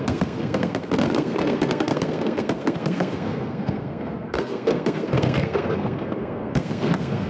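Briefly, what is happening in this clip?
Pirotecnia Caballer FX aerial fireworks.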